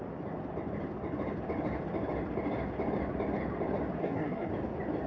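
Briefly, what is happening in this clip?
GE Dash 8-32B locomotive's 12-cylinder GE 7FDL diesel running roughly just after its first start from storage. It is kept alive by hand bumps on the layshaft until it can idle on its own.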